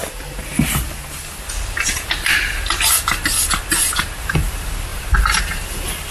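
Microfiber towel wiping over leather seat and dashboard trim. The rubbing comes with scattered light clicks and scuffs from handling, and there are two soft thumps, about half a second in and about five seconds in.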